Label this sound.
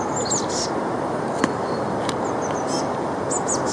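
birds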